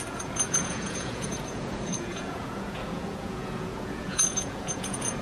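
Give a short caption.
Small metal hand tools and parts being handled on a wooden table: light metallic clicks and taps.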